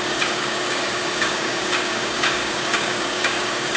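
Neptune 500 series hydraulic diaphragm metering pump running, its electric motor giving a steady hum while the pump ticks evenly about twice a second. The stroke is being raised from zero toward 30%.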